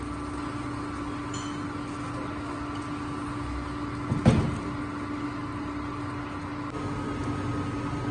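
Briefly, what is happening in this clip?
Induction cooktop running under a frying pan.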